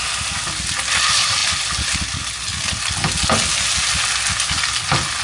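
Cooked rice frying in scallion oil in a pan, sizzling steadily while it is stirred, with a few sharp clacks of the utensil against the pan, the loudest about halfway through.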